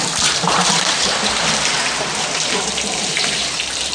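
Water pouring out of a tipped blue 4.5 x 20 inch sediment filter housing and splashing onto the floor as the housing is drained to change the cartridge, with a knock at the very start.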